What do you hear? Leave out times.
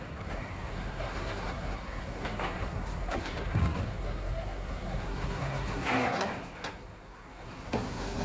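Side-loader garbage truck's diesel engine running while its hydraulic arm lifts a wheelie bin and tips it into the hopper, with pitch rising and falling as the arm works.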